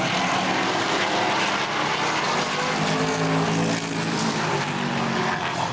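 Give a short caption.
Several Super Late Model stock cars' V8 engines running at speed on the oval. Their overlapping engine notes drift slightly up and down over a steady loud drone.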